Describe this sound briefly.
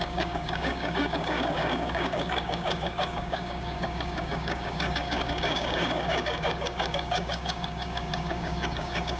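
Drill press running with a 13/16-inch drill bit cutting through a metal T-nut, a rapid chattering rasp over the motor's steady hum.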